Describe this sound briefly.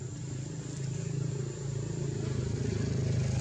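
A motor vehicle's engine passing by.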